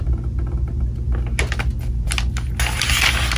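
Light clicks and a brief rustle from handling the paper pages of a notebook, over a steady low hum.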